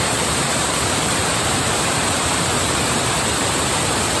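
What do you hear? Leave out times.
Water pouring over a Thames river weir and churning in the white water below, a steady roar of rushing water.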